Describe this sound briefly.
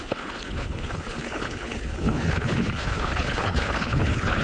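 Mountain bike rolling down a rocky gravel trail, tyres crunching over loose stones with the bike rattling, and wind buffeting the action-camera microphone.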